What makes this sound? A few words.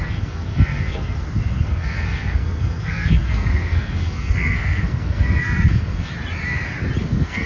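crow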